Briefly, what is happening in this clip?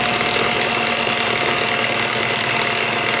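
Electric hand mixer running with its beaters in egg-yolk and sugar batter.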